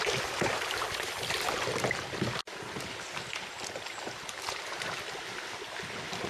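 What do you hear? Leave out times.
Kayak paddling close by: paddle blades dipping and splashing, with water dripping and lapping against the hull in many small clicks and splashes.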